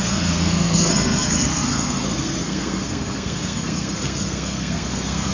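Steady outdoor background noise with a low hum, like distant traffic or engines.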